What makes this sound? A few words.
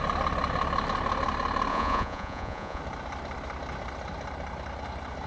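truck engine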